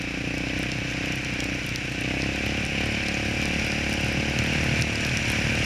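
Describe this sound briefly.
Yamaha Raptor 700 SE quad's single-cylinder four-stroke engine running while the quad is ridden.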